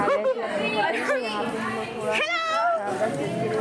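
Several people talking over one another in lively chatter, children's voices among them.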